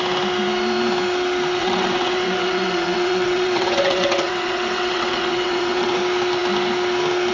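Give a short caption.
Electric hand mixer running at a steady speed, a constant motor hum, its beaters churning cream in a steel bowl into butter.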